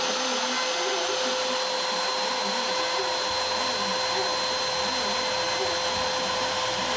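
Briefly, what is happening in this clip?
Router spindle on an X-Carve CNC machine running at a steady high whine while a small bit carves the final pass into a pine plaque. Fainter irregular tones shift underneath as the head moves.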